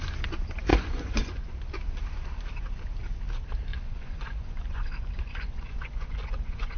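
People chewing fried chicken sandwich and nuggets with their mouths close to the microphone, with small wet clicks and crackles throughout. A sharp click about half a second in is the loudest sound, over a steady low rumble.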